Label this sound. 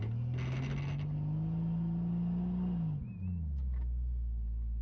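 vehicle engine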